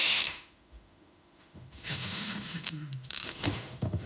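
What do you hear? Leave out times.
Handling noise of a phone being set up and propped in place.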